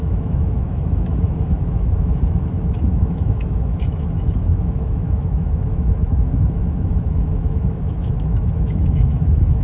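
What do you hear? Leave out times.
Steady low rumble of a car driving along at road speed, heard from inside the cabin: tyre and engine noise.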